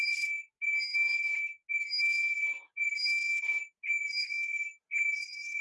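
Audio feedback squeal: a loud, high whistling tone that pulses on and off about once a second, from sound in the call looping back from speaker into microphone.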